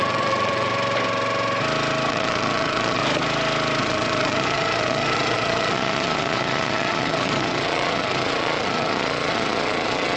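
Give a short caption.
Small gas engine of a 25-ton Dirty Hand Tools log splitter running steadily.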